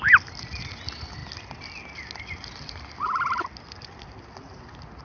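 Canada goose gosling peeping: three loud whistled peeps that rise and fall, then a short rapid trill about two and a half seconds in.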